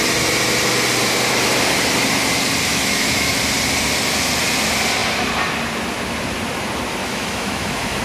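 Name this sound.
machinery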